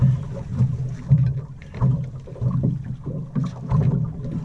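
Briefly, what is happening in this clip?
Small boat's outboard motor running at idle, a steady low hum, under wind buffeting the microphone that makes the level rise and fall irregularly.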